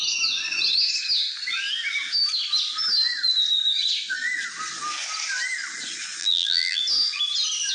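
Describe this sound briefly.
Birds chirping.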